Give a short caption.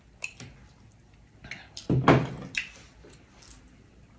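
Close-up eating sounds: fried flounder being chewed, with many small wet clicks from the mouth.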